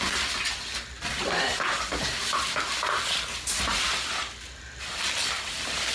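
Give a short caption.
Rustling and handling of fabric and plastic parts, uneven and scratchy.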